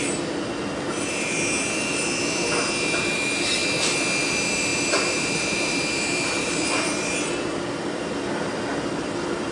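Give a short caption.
Steady mechanical drone with a constant hum.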